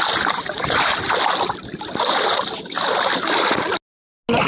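Creek water swishing and sloshing in repeated swells as people wade and sweep a bamboo-poled fishing net through it. The sound drops out for about half a second near the end.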